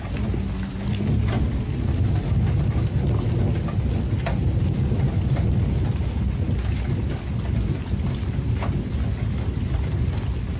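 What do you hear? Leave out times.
Steady rain during a thunderstorm.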